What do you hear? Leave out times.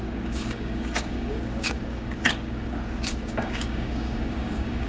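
Pokémon trading cards being looked through one at a time from a hand-held stack: faint, irregular light clicks and slides of card stock as each card is pulled off and laid on a pile.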